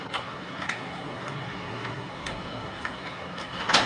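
Close-miked eating sounds: crisp clicks and crackles as a deep-fried, bread-coated cheese ball is torn apart and chewed, the loudest crackle about three and a half seconds in. A low steady hum runs underneath.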